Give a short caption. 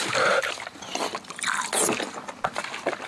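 Hands scraping and digging through dry soil and leaf litter.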